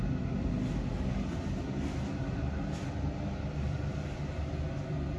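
Steady low background rumble, with a couple of faint clicks about one and a half and two and a half seconds in.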